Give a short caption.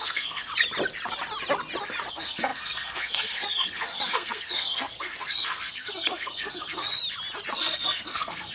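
A flock of chickens calling continuously, many short high calls overlapping one another.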